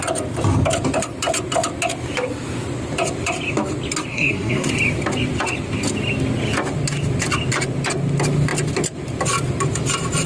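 Hand scraping and clearing burnt debris from the floor of a generator set's steel enclosure: an irregular run of sharp clicks, scrapes and rattles over a steady low hum.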